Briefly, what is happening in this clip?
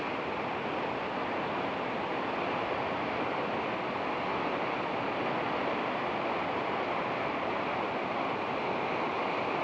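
Steady rushing wash of sea surf, an even noise with no breaks.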